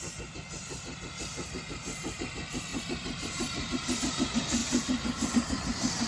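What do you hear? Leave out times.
Saddle-tank steam locomotive working a train past at speed.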